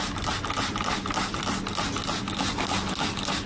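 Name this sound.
parrot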